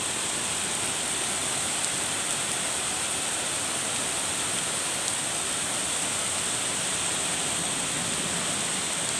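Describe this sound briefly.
Steady rain falling, an even continuous hiss.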